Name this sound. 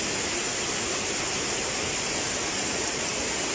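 waterfall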